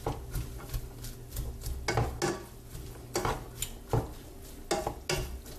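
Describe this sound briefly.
A plastic spatula stirring ground turkey and diced onion in a skillet, scraping and knocking against the pan in quick, irregular clicks.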